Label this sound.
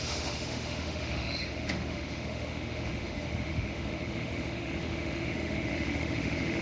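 electric train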